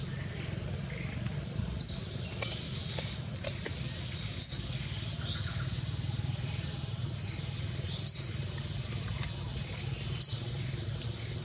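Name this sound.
bird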